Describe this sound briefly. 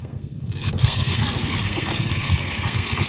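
Fishing boat's engine running steadily, a low hum under wind and sea noise.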